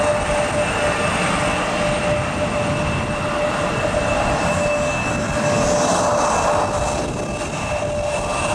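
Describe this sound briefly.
Embraer ERJ-175's turbofan engines running at taxi power: a steady high whine over a broad rush of engine noise.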